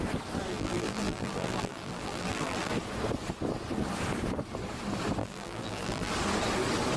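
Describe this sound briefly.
Wind gusting on the microphone aboard a moving river cruise boat, over the boat's engine and water washing along the hull.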